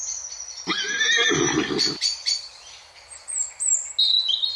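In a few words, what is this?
zebra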